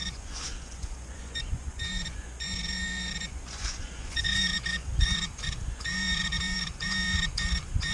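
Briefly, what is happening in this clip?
Handheld metal-detecting pinpointer giving runs of short beeps with a buzz under them, starting and stopping in groups as it is worked through loosened soil over a buried target. Soft knocks of hands working the dirt come in between.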